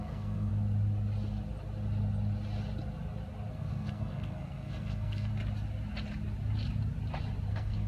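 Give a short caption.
A steady low machine hum, swelling and easing slowly.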